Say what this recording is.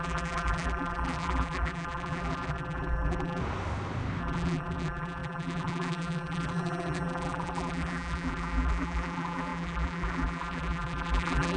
City Highway Busy
Busy, City, Highway